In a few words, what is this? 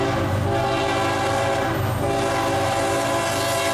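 train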